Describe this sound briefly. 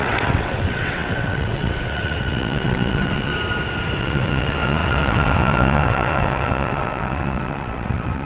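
Embraer E190 twin-jet airliner landing. It opens with a loud, even jet roar.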